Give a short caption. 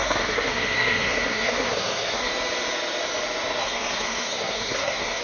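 Electric hand mixer motor running steadily with a whine.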